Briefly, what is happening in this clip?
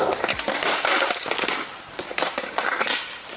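Skateboard wheels rolling on concrete.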